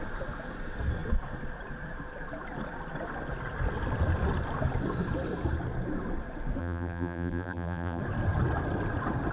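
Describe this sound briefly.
Underwater sound of scuba divers breathing through regulators, heard through a camera's waterproof housing.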